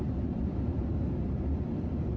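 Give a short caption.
Steady cabin noise of a Boeing 787-8 in cruise: an even, deep rumble of engine and airflow noise that neither rises nor falls.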